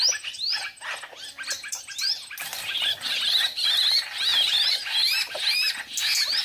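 Small songbirds chirping: a quick run of short rising chirps that becomes busier and louder, with several birds overlapping, about two seconds in.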